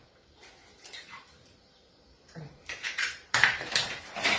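A hen's egg being cracked open by hand: a few sharp taps and shell crackles, mostly in the second half.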